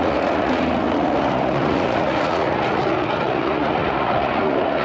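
Steady jet noise from the twin General Electric F414 turbofan engines of an F/A-18 Super Hornet flying a display pass.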